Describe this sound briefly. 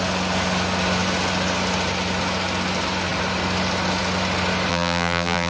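Kubota Skyroad R.L.451 combine harvester running steadily under load as it cuts and threshes ripe rice, a continuous engine and machinery drone.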